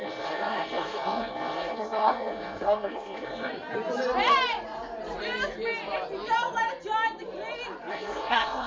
but how to get rid of a drunken crowd?
Region Hovedstaden, Danmark